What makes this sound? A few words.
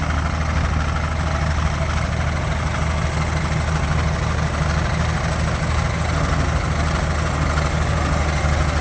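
bulldozer engine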